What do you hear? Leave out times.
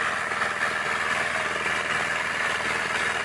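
ACE DI-6565 tractor's diesel engine running steadily under load while pulling a disc harrow through tilled soil.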